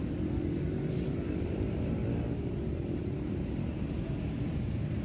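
Steady low rumble of road traffic, with vehicle engines running.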